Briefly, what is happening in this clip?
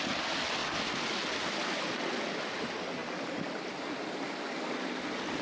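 Mountain stream flowing over rocks: a steady noise of running water.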